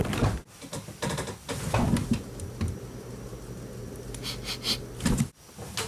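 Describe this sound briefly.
Bedclothes rustling and bumping as a person moves about on a bed, in several separate bursts, over a steady low hum.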